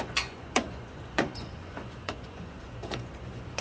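Footsteps and knocks on the steps of a playground climbing structure as someone climbs: about seven irregular sharp thuds over a steady low rumble.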